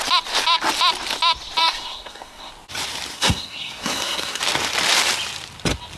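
Fisher F19 metal detector giving about six short, quick beeps as its coil is swept over a buried target, some of them rising and falling in pitch. After that come a couple of thumps and some scraping, like a digging tool going into soil.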